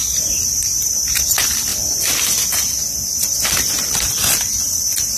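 Dry leaf litter crackling in scattered short clicks as hands pick mushrooms from the forest floor, over a steady high-pitched insect drone.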